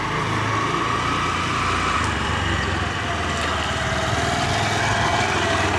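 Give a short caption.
Small motorcycle engine running as the bike rides slow laps, growing louder as it comes near and fading as it moves away.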